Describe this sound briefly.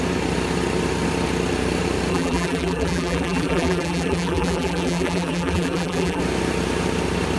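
The engine of a helical pier installation machine running steadily, with no change in speed, as the pier is driven into the ground.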